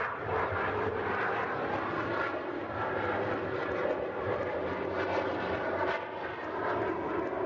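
Military jet aircraft in flight, its engines making a loud, steady rushing noise.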